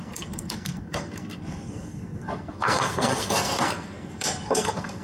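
Plastic food packaging being cut open with a knife and pulled apart, crinkling and crackling in several loud bursts from about two and a half seconds in, after a few faint clicks.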